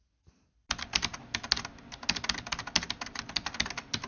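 Olivetti Lettera 22 portable typewriter being typed on fast: a rapid run of key and type-bar clacks, about eight to ten a second, starting about a second in.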